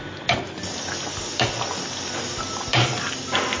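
Wooden spatula knocking against the pan while stirring a thick curry: three sharp clicks, the last the loudest.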